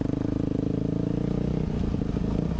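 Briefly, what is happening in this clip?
2006 Yamaha 250 dirt bike's single-cylinder engine running at a steady part throttle while riding a dirt trail.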